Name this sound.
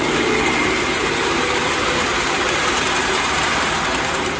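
model train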